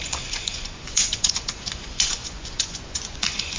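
Typing on a computer keyboard: quiet, irregularly spaced keystrokes.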